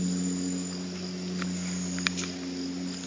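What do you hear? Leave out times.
Insects calling in the rainforest.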